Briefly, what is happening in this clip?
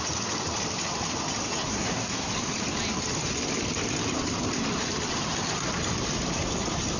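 Miniature railway train running along its track: a steady running noise of the train's wheels on the rails.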